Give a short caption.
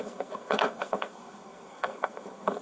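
A handful of short plastic taps and knocks as small plastic Littlest Pet Shop toy figures are handled and set down on a windowsill.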